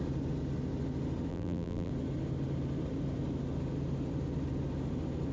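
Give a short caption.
Helicopter engine and rotor noise heard from inside the cabin: a steady low drone with a constant hum, unchanging in flight.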